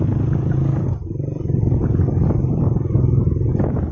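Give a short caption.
Low, uneven engine rumble of a motor vehicle.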